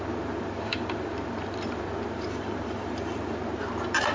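Small metal clicks from a 1928 Agfa Billy Record folding camera being handled: a few faint ticks near the start, then a quick run of three or four loud snapping clicks near the end as the back cover goes on and latches.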